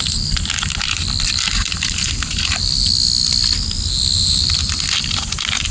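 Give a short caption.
Insects chirping steadily at a high pitch, with scattered clicks, clatters and rustles of camp cookware and food packaging being handled. A steady low rumble runs underneath.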